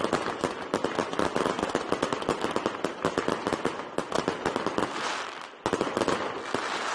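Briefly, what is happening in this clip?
Fireworks crackling and popping in a dense, rapid run of small bangs.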